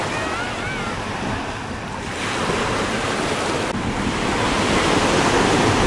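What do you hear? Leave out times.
Sea surf washing onto a sandy beach, a steady swelling rush of water noise with wind on the microphone and faint voices of people in the water.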